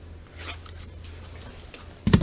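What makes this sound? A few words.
knock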